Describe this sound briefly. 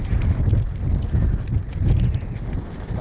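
Mountain bike descending a forest singletrack at speed, heard from a rider-mounted camera. Wind buffets the microphone in a constant low rumble, under frequent clicks and knocks from the tyres and bike over the rough trail.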